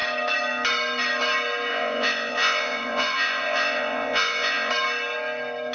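Church bells pealing: bells struck over and over, each strike ringing on in long overlapping tones, fading out near the end.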